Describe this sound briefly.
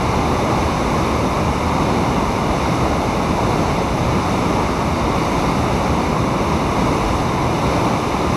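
Fast-flowing water rushing steadily through a channel, with white water churning near the bank.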